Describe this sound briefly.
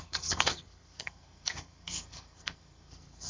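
A tarot deck being shuffled in the hands: irregular runs of quick, light card clicks with short pauses between them.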